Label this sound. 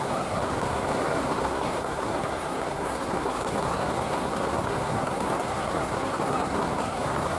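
rain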